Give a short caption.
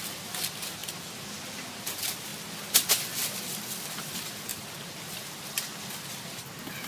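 Outdoor ambience with scattered short crackles and clicks.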